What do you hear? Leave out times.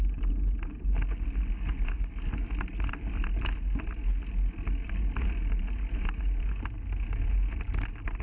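Mountain bike ridden fast along a dirt singletrack, heard through a camera mounted on the bike: a constant, muffled low wind rumble with frequent rattles and knocks as the bike and mount bounce over the trail.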